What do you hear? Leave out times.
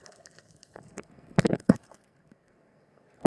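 Underwater sound picked up by a camera moving over a reef.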